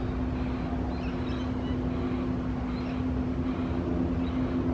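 Steady low hum of a distant vehicle over a low rumble, with a few faint high chirps.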